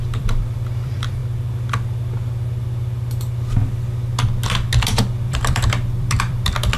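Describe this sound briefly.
Typing on a computer keyboard in several bursts of keystrokes with pauses between, over a steady low hum.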